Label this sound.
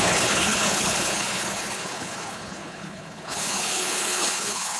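electric drill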